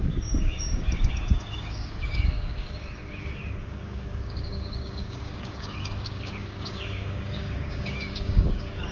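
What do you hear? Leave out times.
Several small birds chirping and trilling.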